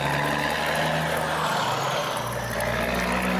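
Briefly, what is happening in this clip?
Heavy truck engine running, its pitch rising and falling as it revs, under a loud rushing noise.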